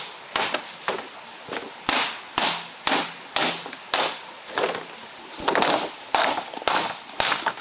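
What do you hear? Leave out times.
A large knife striking green bamboo poles, splitting them lengthwise.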